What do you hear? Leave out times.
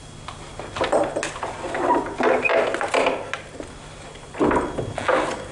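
Footsteps knocking and thudding on wooden steps and boards as a man climbs, in irregular heavy strokes.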